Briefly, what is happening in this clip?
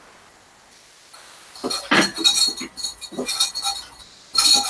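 Clinking and clattering of small hard objects with a bright ringing tone, in three bursts.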